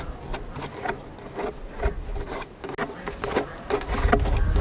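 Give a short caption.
A knife scraping and cutting into PVC pipe in many short, repeated strokes.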